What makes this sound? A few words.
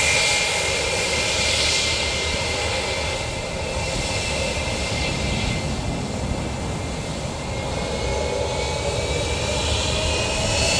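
jet engine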